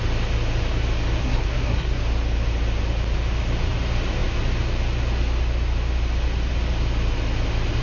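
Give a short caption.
Steady cockpit noise of a Piper Cherokee 180 in flight: its four-cylinder Lycoming engine and propeller running at an even low hum, with a haze of wind noise over it.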